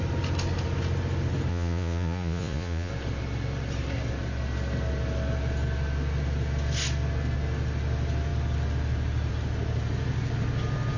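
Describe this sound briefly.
Diesel railcar running along the line, heard from inside the carriage.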